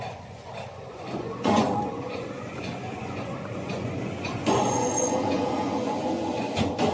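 Sawmill machinery running with a clatter and sharp knocks. The noise jumps up suddenly about one and a half seconds in and again about four and a half seconds in.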